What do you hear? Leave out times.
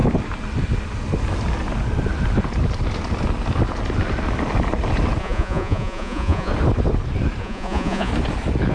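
Wind rushing over a body-mounted action camera's microphone as a mountain bike descends a dirt trail, with the tyres rolling over dirt and short knocks and rattles from the bike over bumps.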